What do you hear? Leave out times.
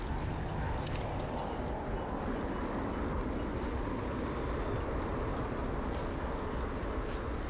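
Steady road traffic noise heard while cycling through city streets, with wind rushing over the action camera's microphone.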